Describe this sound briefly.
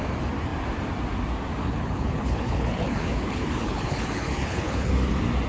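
Steady road traffic noise: a continuous rush of passing cars, swelling now and then as a vehicle goes by.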